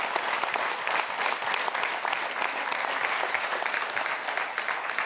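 Studio audience applauding steadily, many hands clapping at once, thinning out near the end.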